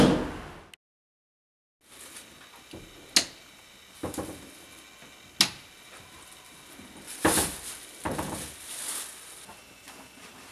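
A loud rush of noise at the start fades out within a second and cuts to dead silence. Then, in a quiet room, come a few sharp clicks and soft knocks and rustles.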